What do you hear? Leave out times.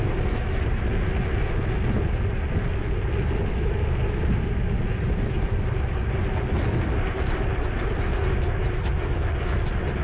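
Steady wind rumble on the microphone of a camera riding along on a moving electric bicycle, deep and unbroken throughout.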